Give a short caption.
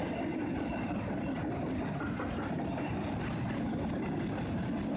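Covered hopper cars of a freight grain train rolling past close by: a loud, steady rumble of steel wheels on rail.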